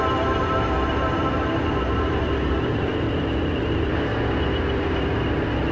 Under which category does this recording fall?
Sound effects > Other